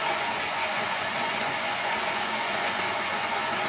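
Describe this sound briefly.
Electric wood lathe running steadily with a vase blank spinning, a faint motor hum under an even hiss as a hand-held turning tool cuts the wood.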